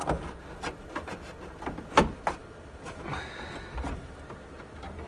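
A few separate small clicks and taps from hands working at a DC breaker box and its wiring, the sharpest about one and a half seconds in.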